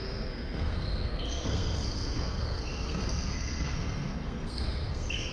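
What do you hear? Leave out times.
Basketball game on an indoor court: the ball being dribbled and many short, high-pitched squeaks of players' sneakers on the hall floor, echoing in the large hall.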